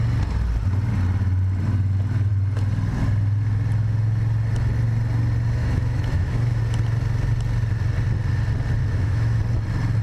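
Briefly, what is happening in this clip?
Moto Guzzi Griso 8V SE's transverse V-twin engine running under way at low speed. The engine note holds steady for stretches and shifts in pitch several times as the throttle and gears change.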